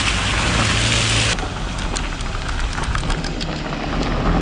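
Tyres rolling through a large puddle, with a hiss of water spray for the first second and a half, then a rattling of clicks as the wheels run on over rough ground.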